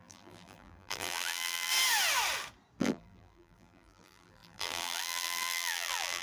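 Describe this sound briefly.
Husqvarna T536Li XP cordless battery chainsaw cutting thin branches into firewood: eight short cuts, each a high electric motor whine that rises as the trigger is pulled, dips in pitch as the chain bites into the wood, and stops. A short knock follows most of the cuts.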